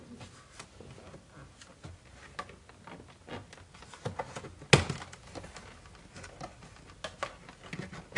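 Hard plastic clicks and taps as the trim bezel around the ignition key cylinder is worked loose from the dashboard by hand, with one sharp snap about four and a half seconds in.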